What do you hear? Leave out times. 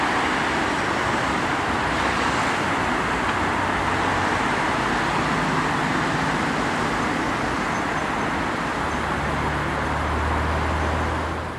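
German two-tone emergency-vehicle siren (Martinshorn) alternating steadily between its high and low notes.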